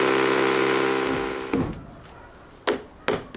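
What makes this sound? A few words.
power drill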